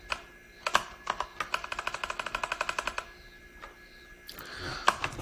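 Computer keyboard keys clicking: a few single taps, then a quick even run of about a dozen taps on one key, as when stepping the cursor back along a line of text.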